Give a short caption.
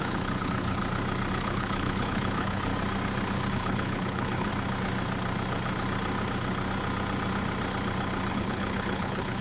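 A vehicle engine running steadily at idle.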